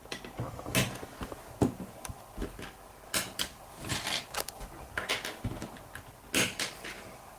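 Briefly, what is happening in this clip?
Plastic K'nex pieces clicking as rods are snapped into connectors and set down on a wooden table: irregular sharp clicks and taps.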